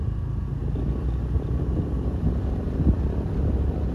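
Steady low rumble, with a brief knock nearly three seconds in.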